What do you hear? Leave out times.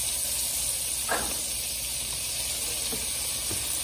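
Raw shrimp frying in bubbling melted butter in a nonstick pan: a steady sizzling hiss that eases slightly as the pan fills. A few light clicks and taps come through as more shrimp go in.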